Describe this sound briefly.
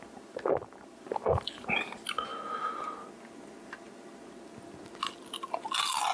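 Close-miked biting and chewing of crispy fried chicken: crackly crunches of the battered coating.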